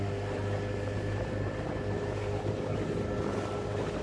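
Motorboat engine running steadily, a constant hum over an even rush of noise.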